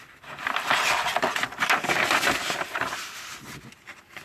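Paper rustling and crackling as a page of a printed instruction booklet is turned and smoothed flat by hand. It starts about half a second in and dies away after about three seconds.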